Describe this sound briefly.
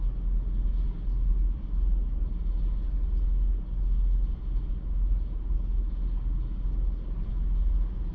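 Steady low hum of a spectrophotometer cryostat running while it holds at its −50 °C target temperature. Two pairs of short hissing bursts.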